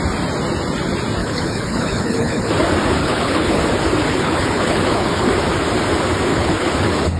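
Steady rushing of a swollen, muddy river in flood, louder from about two and a half seconds in.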